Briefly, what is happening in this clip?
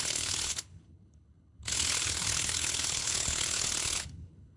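Power impact wrench hammering as it turns the threaded rods of a coil-spring compressor on a Peugeot Partner / Citroën Berlingo front strut, compressing the coil spring.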